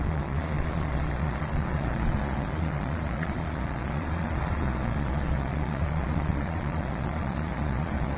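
Steady wind over an open deck mixed with the low, even drone of a car ferry's engines.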